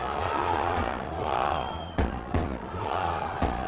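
Football stadium crowd chanting in a repeating rhythm, the chant swelling and falling, with pairs of sharp beats about a second and a half apart.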